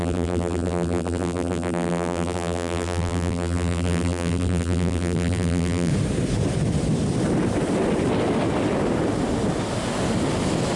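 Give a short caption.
Surf breaking and washing up a sandy beach, with strong wind buffeting the microphone in a steady low rumble.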